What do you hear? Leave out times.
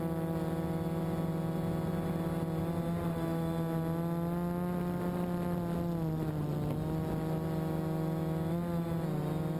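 FPV drone's electric motors and propellers buzzing loudly from on board, the pitch gliding down and back up several times as the throttle changes through low banked turns, over a steady hiss.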